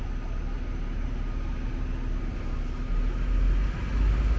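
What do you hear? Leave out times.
City street ambience of road traffic.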